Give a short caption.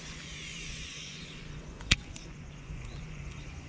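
Baitcasting reel retrieving line.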